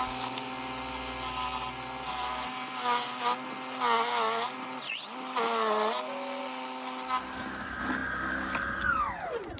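Snow Joe iON13SS cordless snow shovel's 40-volt brushless motor and auger running with a steady high whine. Its pitch dips several times in the middle as the auger bites into snow. About eight and a half seconds in it spins down with a falling whine.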